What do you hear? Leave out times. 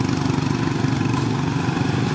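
A small engine running steadily at idle.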